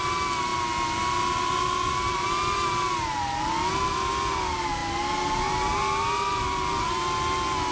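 Cinewhoop FPV drone's brushless motors and ducted propellers whining steadily in flight, as heard from the onboard action camera. The pitch wavers and dips a few times as the throttle changes.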